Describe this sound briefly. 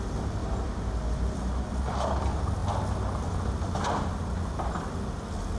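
Caterpillar 320 hydraulic excavators working, their diesel engines running steadily.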